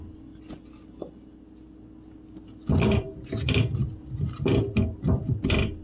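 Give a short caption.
A metal spoon clinks and scrapes rapidly against a ceramic bowl as a thick pepper-paste sauce is stirred.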